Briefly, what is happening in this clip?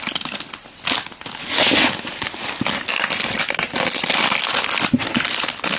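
A toy blind-bag wrapper and tissue paper crinkling and tearing as they are torn open by hand, in irregular bursts.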